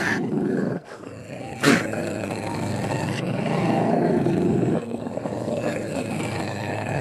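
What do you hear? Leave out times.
A big cat's rough, rasping growls in long stretches.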